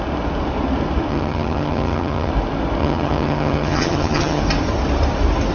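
A steady low rumble, with a few light clicks and knocks from about three and a half seconds in as plastic gallon jugs are handled and set on a wooden cabinet shelf.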